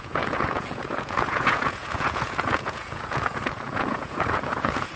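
Wind buffeting the microphone in irregular gusts while a Hong Kong double-decker tram runs along its tracks, its rumble underneath.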